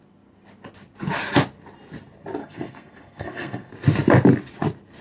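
Packaging being rustled and handled as a parcel of glass bottles is opened, in a string of short bursts with the loudest handling about four seconds in.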